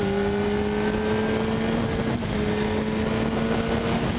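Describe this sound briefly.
Motorcycle engine running under way with heavy wind noise over the microphone.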